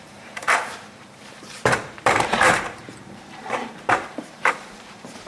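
Several sharp knocks and taps at irregular spacing, with the loudest cluster about one and a half to two and a half seconds in.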